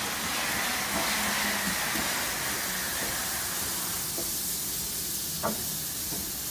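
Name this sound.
steam locomotive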